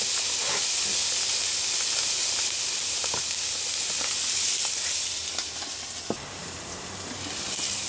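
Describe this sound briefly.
Thick steaks sizzling on hot grill grates, a dense hiss that starts suddenly as the first steak is laid down, with scattered pops and crackles of fat.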